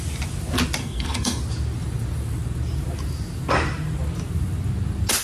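FX Impact .30 PCP air rifle: metal clicks as its side lever is worked a little over half a second in, then one sharp, suppressed shot of a 44-grain slug near the end.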